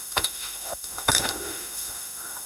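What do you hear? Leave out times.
A few short clicks and knocks.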